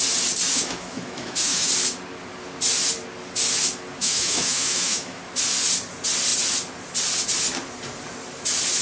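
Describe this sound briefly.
Gravity-feed air spray gun hissing in many short bursts as the trigger is pulled and released again and again while spraying paint.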